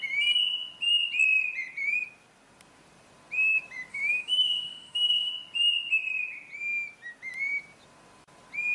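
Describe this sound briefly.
Kedasih cuckoo singing.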